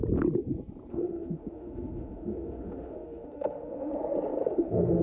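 Water splashing as the microphone goes under, then muffled underwater gurgling and rumbling. About four and a half seconds in, a steady low hum starts.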